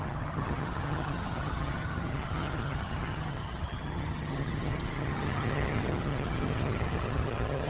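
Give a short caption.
Road traffic at a busy city crossing: cars and double-decker buses passing, a steady rumble of engines and tyres.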